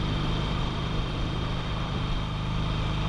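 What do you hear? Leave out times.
2008 Harley-Davidson Sportster 883L's air-cooled V-twin engine running steadily while the bike cruises, with no change in engine speed.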